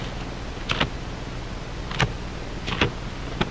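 Pages of a Bible being turned and handled on a pulpit: a handful of short, crisp ticks a second or so apart, over a faint steady hum.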